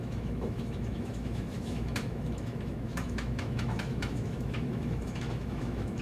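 Scattered clicks of computer keyboards and mice, a few close together in the middle, over a steady low room hum.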